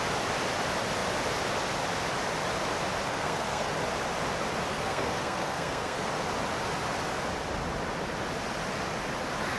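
Small river waterfall and rapids: a steady rush of white water.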